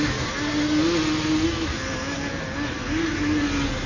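Snow-tracked quad ATV's engine running under throttle as it drives across snow, its note rising and falling with the revs, over a steady hiss.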